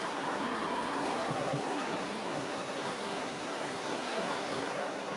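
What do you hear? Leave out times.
The River Irwell in flood, its swollen water rushing past in a steady, loud wash of noise.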